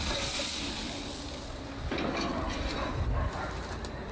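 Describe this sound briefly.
Ribeye steak sizzling on a grill grate over a charcoal fire, a steady hiss.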